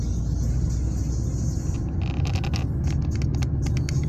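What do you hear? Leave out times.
Car driving on a bare new road surface, heard from inside the cabin: a steady low rumble of tyres and engine.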